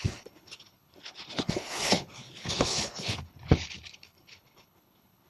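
Hand-held adjustable rawhide lace cutter's steel blade slicing a thick lace, about 3 mm, from the edge of a hide. It makes a hiss, then a few short scraping, tearing strokes with sharp clicks, stopping about four seconds in.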